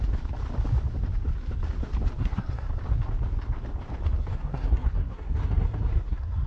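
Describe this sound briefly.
Electric mountain bike rolling fast over rough, rocky trail: a continuous, irregular clatter and rattle from the tyres, chain and frame, with wind buffeting the microphone as a low rumble.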